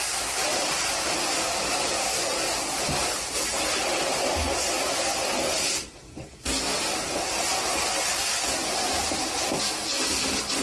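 Garden hose trigger nozzle spraying water inside a plastic drum, a steady hissing spray rinsing out the bleach. The spray cuts off for about half a second around the middle and starts again, with a few light knocks near the end.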